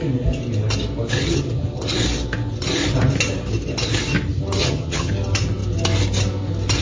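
Vegetable peeler scraping the skin off a large daikon radish in quick repeated strokes, about one or two scrapes a second.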